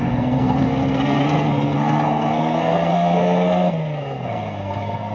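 A rally race car's engine running under load, its pitch climbing steadily for about four seconds. It then drops sharply and gets quieter, as the car lifts off the throttle or goes past.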